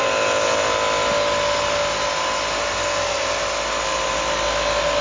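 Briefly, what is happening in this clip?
Bissell CrossWave wet-dry vacuum running while mopping a hardwood floor.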